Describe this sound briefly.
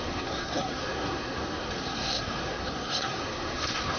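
Razor-blade scraper scraping old grip residue off a metal bicycle handlebar in short, irregular strokes, heard as scattered light scrapes and clicks.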